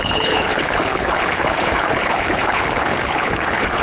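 Crowd applauding, an even continuous clatter of many hands clapping. A brief high steady tone sounds over it in the first second.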